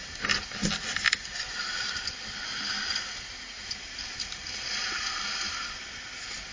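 Quad engine running at low revs as the ATV crawls over a boulder pile, with a few knocks in the first second or so.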